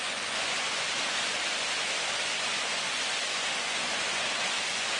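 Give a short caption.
Steady rush of whitewater from a fast river pouring over a standing wave, even and unbroken throughout.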